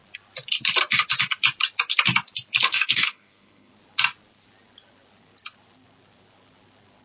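Typing on a computer keyboard: a fast run of keystrokes lasting about two and a half seconds, then two separate clicks a second or so apart.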